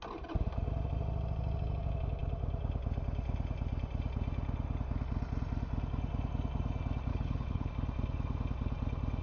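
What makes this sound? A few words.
motorcycle engine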